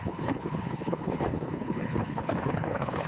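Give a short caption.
A vehicle running steadily on the move, its engine noise mixed with wind buffeting the microphone.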